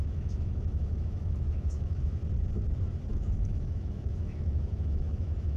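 Steady low rumble of a vehicle travelling along a highway: road, engine and wind noise heard from the moving vehicle.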